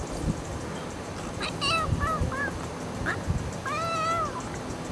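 Kitten meowing while a puppy wrestles on top of it: a run of short meows about two seconds in, then one longer, drawn-out meow about four seconds in. Soft scuffling thumps in between.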